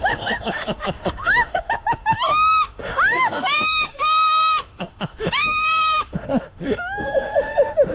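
A cockatoo mimicking human laughter and trading laughs with a woman: a run of quick cackling notes, then several high, squawky rising and held calls, and a lower, flatter call near the end.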